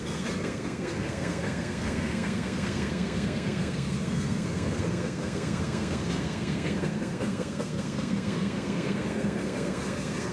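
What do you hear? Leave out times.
Covered hopper cars of a CN sand train rolling steadily past, their steel wheels running over the rails.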